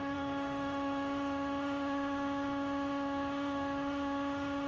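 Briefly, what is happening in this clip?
Kawasaki ZX-10R inline-four engine held at high revs through an SC Project aftermarket exhaust.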